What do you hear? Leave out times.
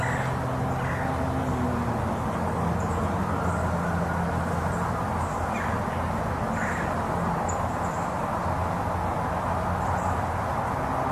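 Outdoor woodland ambience.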